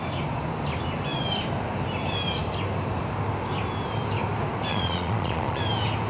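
Birds calling outdoors: groups of short, downward-sliding chirps come a few times, over a steady low hum of background noise.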